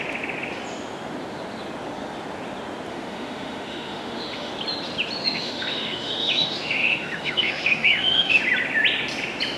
5.30 am. June 2015. Birds sing in the cemetery